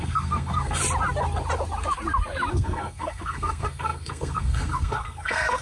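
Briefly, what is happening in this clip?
Burmese game chickens clucking around the wire cages.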